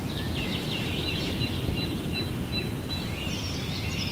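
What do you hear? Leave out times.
Morning nature ambience: birds chirping and twittering continuously over a low, steady background rumble.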